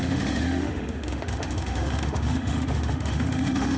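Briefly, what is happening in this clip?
1955 Chevy two-door post drag car's engine running at low speed and being blipped, its pitch rising and falling, as the car is driven up a ramp onto a trailer. The sound drops away briefly a few times.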